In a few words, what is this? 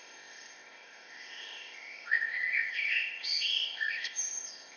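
bird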